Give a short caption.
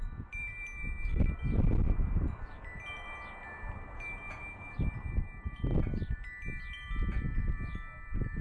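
Metal-tube wind chime ringing in the breeze, several clear tones struck again and again and overlapping as they ring on. Gusts of wind rumble on the microphone underneath.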